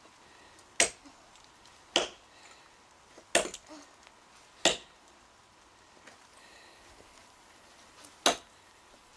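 Cold Steel Trail Hawk tomahawk chopping into a hard, seasoned elm log: five sharp strikes, the first four about a second apart, then a pause of over three seconds before the last.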